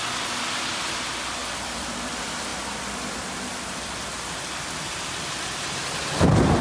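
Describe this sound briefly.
Heavy rain pouring onto a road and pavement, with thunder.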